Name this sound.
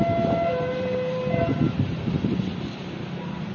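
crossing alarm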